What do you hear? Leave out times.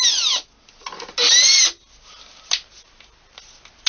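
Hand-held electric drill boring holes through a wooden board for caster bolts.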